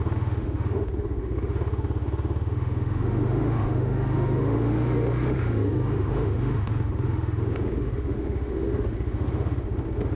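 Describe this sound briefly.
Motorcycle-type engine of a motor trike running steadily, its pitch shifting up and down a little, with a few faint clattering knocks.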